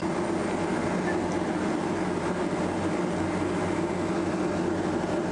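Spray (misting) fan running steadily: a motor hum over rushing air as it blows a fine water mist.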